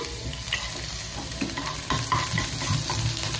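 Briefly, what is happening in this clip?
Sliced ginger and garlic sizzling in hot oil in a small nonstick wok, frying until fragrant.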